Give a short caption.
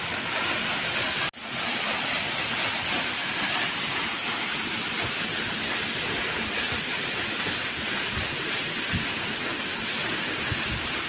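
Waterfall pouring onto rocks close by: a loud, steady rushing hiss of falling water.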